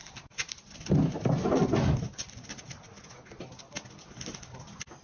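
Hands breaking and crumbling dry, brittle chunks over a glass bowl: a run of small crackles and crunches, with a louder, longer crunch about a second in that lasts about a second.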